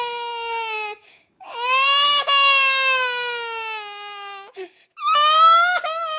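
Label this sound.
child crying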